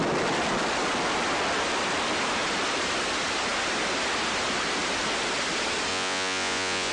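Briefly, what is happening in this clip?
Loud, steady rush of wind on the microphone of a camera riding on a fast-moving motorcycle, with no engine note standing out.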